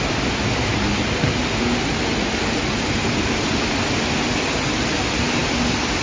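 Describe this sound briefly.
Steady rush of the Rain Vortex, a tall indoor waterfall pouring down through a glass dome, heard as an even, unbroken wash of water noise.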